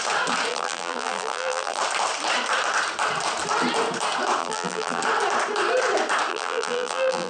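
Audience applause: many people clapping irregularly, with voices talking under the clapping. The clapping stops just before the end.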